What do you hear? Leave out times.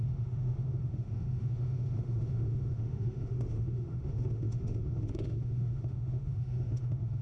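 Steady rumble of wind and trail noise on a riding mountain biker's camera, with scattered clicks and rattles from the bike.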